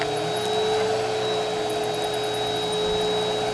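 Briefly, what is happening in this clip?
Bissell Helix upright vacuum cleaner running steadily as it is pushed over carpet: a constant motor whine with a thin high whistle above it, and a few faint clicks.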